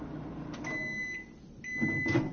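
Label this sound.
microwave oven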